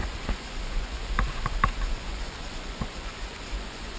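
Low wind rumble on a helmet camera, with a few small sharp clicks and knocks from handling a fallen dirt bike.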